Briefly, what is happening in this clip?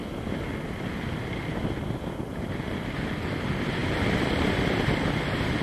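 Rush of wind over the microphone of a camera on a paraglider in flight.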